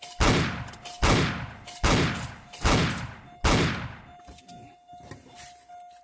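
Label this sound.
gunshot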